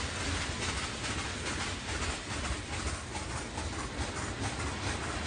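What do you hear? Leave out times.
Freight train tank cars rolling past: a steady rumble of steel wheels on the rails.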